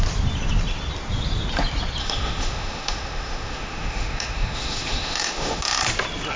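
Wooden sticks of a roof-cap frame knocking, creaking and rustling against reed thatch as it is handled into place, with scattered clicks and a louder brief scrape about five and a half seconds in.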